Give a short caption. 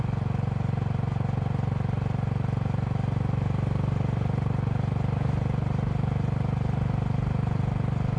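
Honda GB350's air-cooled single-cylinder engine and exhaust running while the motorcycle rides along at a steady speed. The low exhaust note holds a near-constant pitch throughout.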